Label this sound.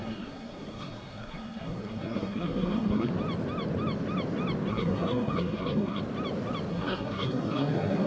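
typewriter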